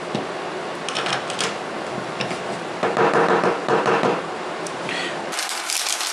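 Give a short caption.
A screwdriver tip stabbing and scraping at the cracked glass back of an iPhone 5, irregular runs of sharp taps and gritty crunches as the glass chips away.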